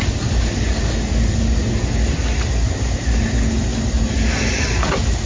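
Low steady rumble with a faint hum through the middle, and one sharp knock near the end.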